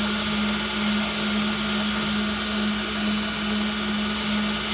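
Belt grinder running with a steady motor hum, its abrasive belt grinding the end of a knife handle with a continuous hiss.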